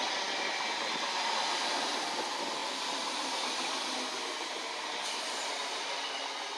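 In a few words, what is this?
electric train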